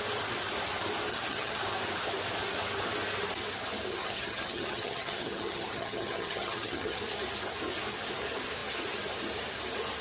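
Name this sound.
water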